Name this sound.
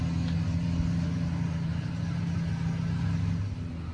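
engine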